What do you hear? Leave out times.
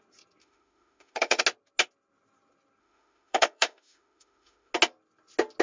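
Small hammer tapping a metal punch in the shelf-support holes of a wooden bookcase side panel.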